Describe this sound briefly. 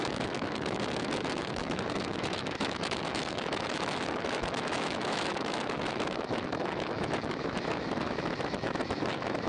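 Passenger train running at speed, heard at an open carriage window: a steady, loud rush of wind on the microphone mixed with wheel-on-rail noise.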